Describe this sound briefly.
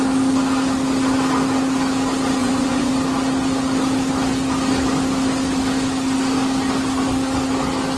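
Autec 260 rollover car wash gantry at work, its spinning side brushes running over a car with a steady motor hum underneath.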